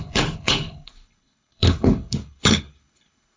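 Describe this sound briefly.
Hammer blows ringing on a steel rod laid on a bench vise's anvil: three quick runs of strikes, five, five and three. Later a couple of clicks.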